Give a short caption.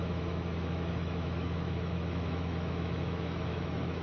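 Cabin noise of a Bombardier Q400 turboprop heard from a seat beside the engine on approach.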